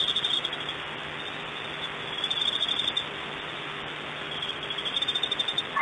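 Crickets chirping in pulsing spells over a steady hiss of night ambience, with a short faint call just before the end.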